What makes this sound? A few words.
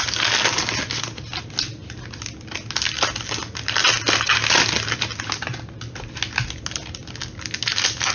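card pack wrapper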